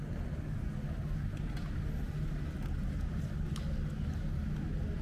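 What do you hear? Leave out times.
Steady low mechanical hum, like idling engines or a generator, under outdoor street ambience, with a few faint clicks.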